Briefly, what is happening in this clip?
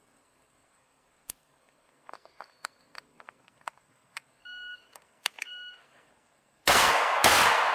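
A shot timer gives two short beeps.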